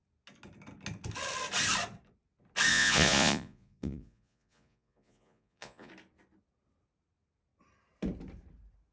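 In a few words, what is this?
cordless drill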